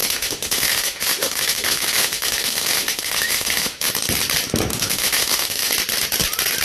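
Small ground fireworks going off on pavement, a dense run of rapid crackling and popping.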